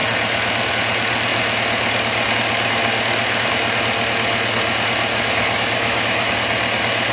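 Small electric desk fan running steadily: a low motor hum under an even rush of air.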